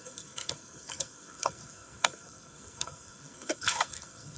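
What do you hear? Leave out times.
Irregular sharp clicks and crackles of a clear plastic bottle being handled.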